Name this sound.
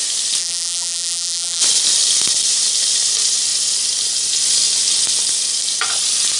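sautéing aromatics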